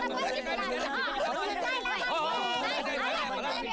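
Several people talking at once, an overlapping babble of voices.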